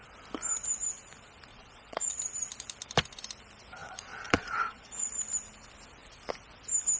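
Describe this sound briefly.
Irregular sharp taps of raindrops close to the microphone.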